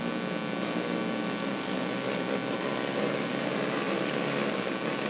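Steady drone of racing engines running at low revs while the field circles at slow pace under a yellow-flag caution.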